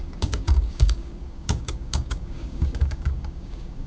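Typing on a computer keyboard: a run of irregularly spaced key clicks as a measurement is entered.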